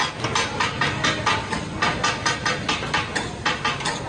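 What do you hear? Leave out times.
Steel blades striking a flat iron griddle as goat offal is chopped for katakat.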